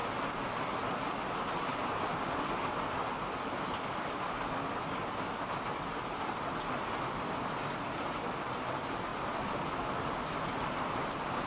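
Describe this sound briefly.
Heavy, steady rain of a summer thunderstorm falling without a break.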